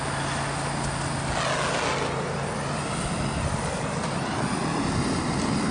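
A vehicle passing in the background: a steady rush of noise that swells about one and a half seconds in and slowly shifts in pitch as it goes by.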